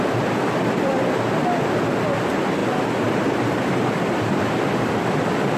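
Steady rush of a shallow river running over rocks, with faint voices in the background.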